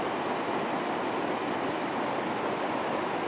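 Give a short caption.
River water rushing over rocks in a shallow riffle, a steady rush.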